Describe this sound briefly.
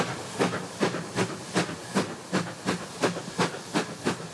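GWR 0-6-2T tank locomotive No. 5643 working a train under steam.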